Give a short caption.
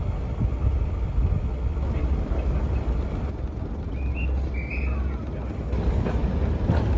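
Heritage diesel multiple unit heard from on board as it moves off.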